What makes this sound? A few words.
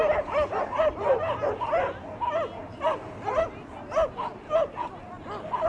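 dog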